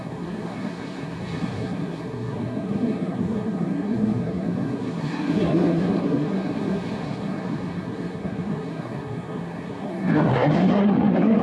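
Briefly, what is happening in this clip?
Steady rumble of a ferry ploughing through a Force 10 gale.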